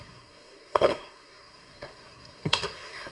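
Cookware handling: a glass pot lid lifted off a pot and set down on a glass-ceramic cooktop, with three separate knocks and clinks, the loudest a little over half a second in.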